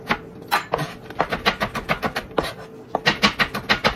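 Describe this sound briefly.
Chef's knife dicing tomato and green bell pepper on a plastic cutting board.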